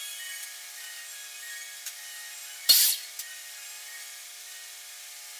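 Hand work on a plywood panel: a steady rubbing, scraping noise against the wood. About two and a half seconds in it is broken by one loud, short burst of hiss.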